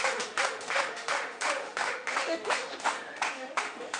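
Concert audience clapping together at a steady pace of about three claps a second, with voices calling out among them as the band comes on stage.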